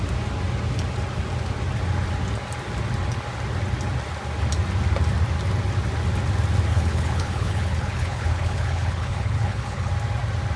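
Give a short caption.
Steady rain falling on a wet street and pavement, with scattered sharp ticks of single drops over an even hiss and a low rumble underneath.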